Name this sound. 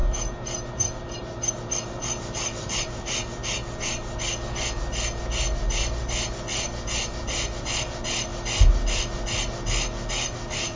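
scrubbing brush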